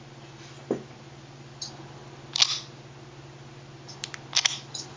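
Soft clicks and taps from an iPhone 4 in a hard plastic Incase Slider case being handled and turned in the hands: a few scattered clicks, with a small cluster near the end. A faint steady low hum runs underneath.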